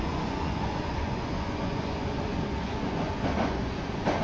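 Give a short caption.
Osaka Metro Tanimachi Line subway train running between stations, heard from inside the car: a steady rumble of wheels and motors with faint steady whine tones.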